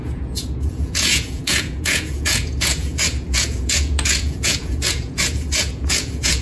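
A McCormick sea salt grinder being twisted by hand, grinding salt in short, regular rasping strokes at about three a second, starting about a second in.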